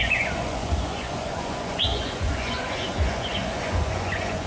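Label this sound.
bulbul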